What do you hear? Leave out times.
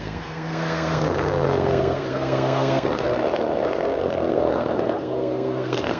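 Mitsubishi Lancer Evo X's turbocharged 2.0-litre four-cylinder engine revving hard under full acceleration, its pitch climbing and dropping back with each gear change as the car passes and pulls away uphill.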